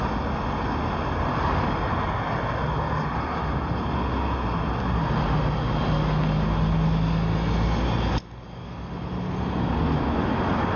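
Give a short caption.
Road traffic, with cars and trucks passing.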